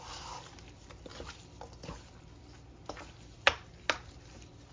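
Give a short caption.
Gloved hands rubbing dry seasoning into beef ribs in a stainless steel bowl: soft squishing and rustling.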